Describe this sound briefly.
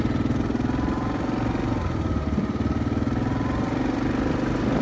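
Four-wheeler (ATV) engine running at a steady pace while riding over rough grass, its pitch drifting only slightly, with rumble and jostling from the ride.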